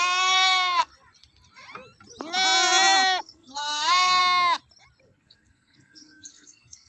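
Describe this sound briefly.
Goat bleating.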